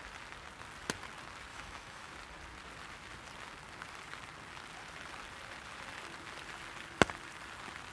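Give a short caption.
Light rain pattering steadily on an umbrella.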